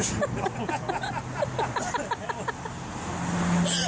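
A car engine running close by, a steady low hum that grows louder towards the end, with many short quick chirps over it.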